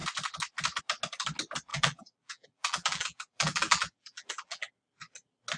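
Typing on a computer keyboard: quick runs of key clicks for about four seconds, thinning out to a few scattered keystrokes near the end.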